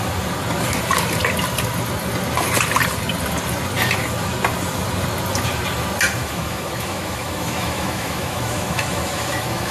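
Wooden spoon stirring vegetables in water in a clay pot: water sloshing and a few light knocks of the spoon against the pot, the sharpest about six seconds in. A steady low hum runs underneath.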